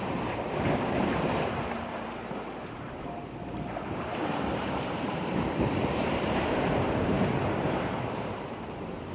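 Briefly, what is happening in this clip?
Sea surf breaking and washing against a rocky shoreline, swelling and falling back in several surges.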